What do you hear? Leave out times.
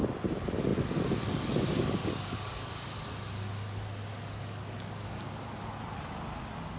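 A road vehicle passing.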